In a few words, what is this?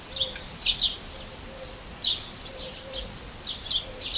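birds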